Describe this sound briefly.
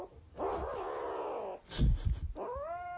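A cat yowling.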